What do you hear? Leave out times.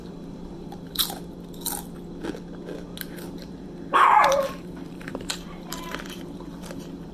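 Close-up eating sounds: biting into and chewing a cheesy pepperoni roll and crunching Doritos.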